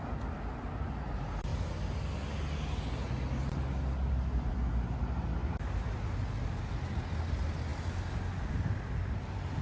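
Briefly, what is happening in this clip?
City road traffic: cars passing on a busy multi-lane road with a steady low rumble of engines and tyres.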